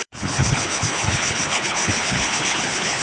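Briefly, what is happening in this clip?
Steady seaside ambience of surf and wind, under a continuous high insect buzz.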